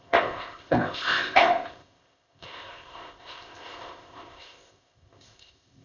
Neustadt-Süd, Köln, Deutschland - cologne, kyllstraße. metal workshop
Inside a metal workshop. The sound of steps, preparation of tools, switch on of an electric engine, the engine fan and the sound of velving and hammering metal.
soundmap nrw - social ambiences and topographic field recordings
Cologne, Germany, 30 May 2012, 12:00